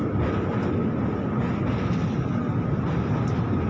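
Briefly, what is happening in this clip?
Passenger train running over a steel truss railway bridge, heard from inside the coach through an open window.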